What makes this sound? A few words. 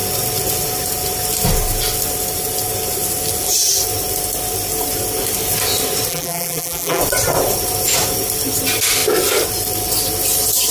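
cookware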